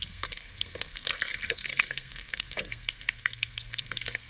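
Whole paddy-field rats deep-frying in hot oil in an aluminium pan: a sizzle broken by many sharp crackling pops of spattering oil.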